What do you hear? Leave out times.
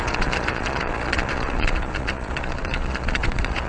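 Car driving slowly on a slushy, snow-covered road: steady engine and tyre noise.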